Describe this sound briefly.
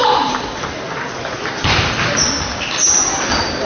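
Table tennis ball clicking off bats and the table during a rally, a run of sharp irregular ticks, over a murmur of voices echoing in a large sports hall.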